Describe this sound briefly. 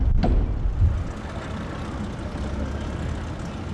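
Steady street noise of a bicycle ride through a city.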